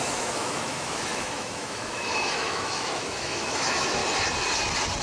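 Small twin-engine business jet on low final approach: a steady rushing jet noise with a thin high whine that comes in about one and a half seconds in, growing louder over the last couple of seconds.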